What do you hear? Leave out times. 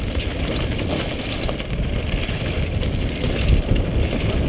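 Helmet-mounted GoPro HD camera on a downhill mountain bike at speed: wind rumbling on the microphone over tyres running on a dirt and gravel trail.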